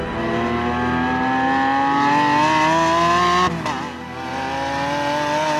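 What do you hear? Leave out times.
Lamborghini Countach LPI 800-4's naturally aspirated V12 accelerating hard, its pitch climbing steadily.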